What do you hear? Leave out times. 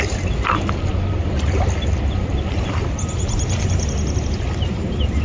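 Steady rush of flowing river water.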